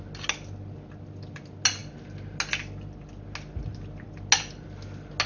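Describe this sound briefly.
A metal spoon clinking now and then against a ceramic bowl while raw chicken strips are mixed into a yogurt and spice marinade, with sharp clicks at irregular intervals. A low steady hum runs underneath.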